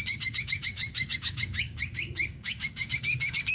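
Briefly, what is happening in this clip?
Ashy drongo singing in long runs of rapid chattering trills and repeated whistled notes, broken by short pauses and a few sharp clicks.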